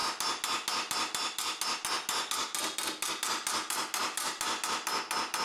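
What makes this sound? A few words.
hammer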